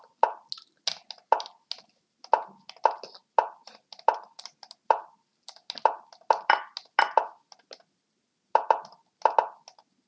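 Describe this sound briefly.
Lichess chess-site move sounds.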